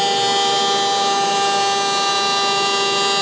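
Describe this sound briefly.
CNC router spindle running with a steady high whine as the machine takes a jointing pass, the router bit cutting along the edge of a maple board.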